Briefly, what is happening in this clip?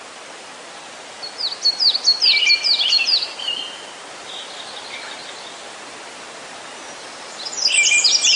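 Small songbirds calling in bursts of rapid, high, falling chirps.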